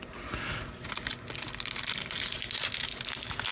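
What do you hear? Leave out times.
A foil trading-card pack wrapper being torn open and crinkled by hand.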